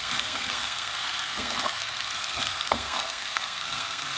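Rice, vegetables and egg sizzling in a hot frying pan as they are stirred with a wooden spatula: a steady hiss with a few soft knocks of the spatula against the pan.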